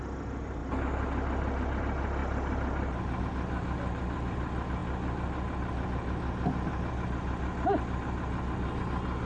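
Vehicle engine idling steadily, a low even hum with a fast regular pulse. A brief pitched call cuts in about seven and a half seconds in.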